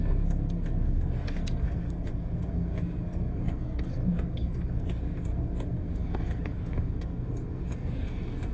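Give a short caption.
Steady low engine and road hum inside a Toyota's cabin in slow city traffic, with light clicks scattered through it.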